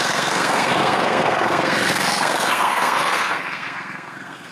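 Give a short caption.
A motor vehicle passing.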